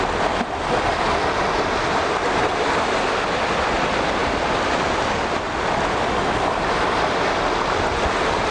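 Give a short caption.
Steady rushing noise of sea and wind, with wind buffeting the microphone.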